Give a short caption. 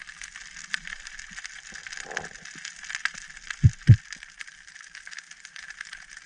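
Underwater ambience over a rocky seabed: a steady fizz of fine crackling clicks, with muffled low swooshes of water movement now and then.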